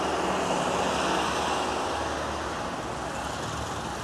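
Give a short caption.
Busy street traffic of motorcycle taxis, minibuses and cars, with engines running and tyres on the road.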